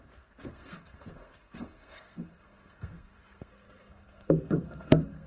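Scattered light knocks and taps, then a quick cluster of much louder knocks about four and a half seconds in, over a faint steady hum that starts about halfway through.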